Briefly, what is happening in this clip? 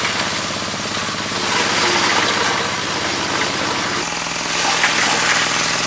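Forage chopper driven by a single-cylinder diesel engine, running loud and steady while chopping corn stalks for silage: a hard engine clatter under a dense rushing hiss.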